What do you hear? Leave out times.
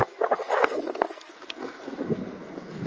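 Wind buffeting a handheld phone's microphone, with irregular rustling and footsteps as the person filming walks on sandy ground, and a few low thumps.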